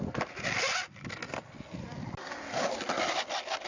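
Skateboard wheels rolling on concrete, with a few sharp clacks of the board.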